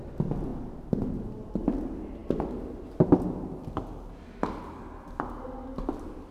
Muzej norosti, Museum des Wahnsinns, Trate, Slovenia - with clogs, walking the rooms
listening to the rooms, echoing them with clogs, just a decade ago madhouse was here, now castle is empty most of the time, silently waiting for the future, listening to lost voices ...
Zgornja Velka, Slovenia, 3 June